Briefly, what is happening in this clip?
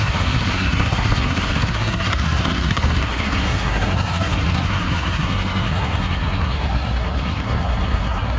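Two-cylinder diesel engines of Ursus C-330 tractors running steadily under load while pulling ploughs through heavy soil.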